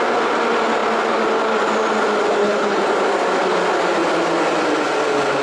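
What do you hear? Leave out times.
Soviet 81-717.5M/714.5M "Nomernoy" metro train pulling into the station and slowing to a stop. A loud steady rumble runs with a whine that falls steadily in pitch as the train brakes.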